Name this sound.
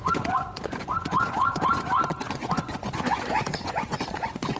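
zebra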